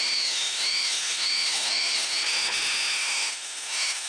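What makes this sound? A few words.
angle grinder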